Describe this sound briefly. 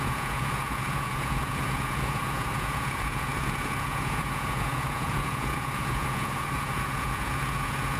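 Open-cockpit biplane's piston engine and propeller droning steadily in cruise flight, with wind buffeting the microphone.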